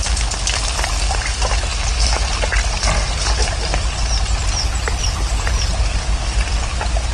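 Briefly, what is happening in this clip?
Wood fire crackling in a Solo Stove Titan wood-burning camp stove: scattered sharp pops and snaps over a steady low rumble.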